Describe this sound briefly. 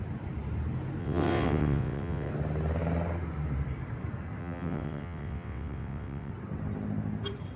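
Street traffic noise: a steady background of vehicles on the road.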